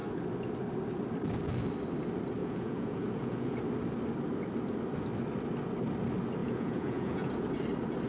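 Steady low rumble of road and engine noise inside a moving car's cabin. Two sharp knocks come about a second in, and a lighter one later on.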